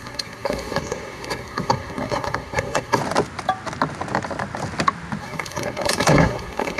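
Small plastic clicks and knocks from hands pressing the heated-seat switch and its bezel into a truck's plastic door trim panel, with one louder knock about six seconds in as it seats.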